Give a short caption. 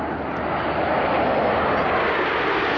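Nine BAE Hawk T1 jets, with Rolls-Royce Turbomeca Adour turbofans, flying past low in close formation.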